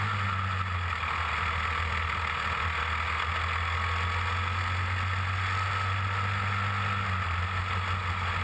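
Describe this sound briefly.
Caged dirt-track kart's engine running hard, heard from on board.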